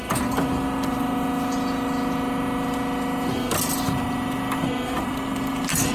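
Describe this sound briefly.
CNC pipe bending machine running, with a steady motor hum and whine, broken by four sharp metallic clanks as its clamps and bend head move.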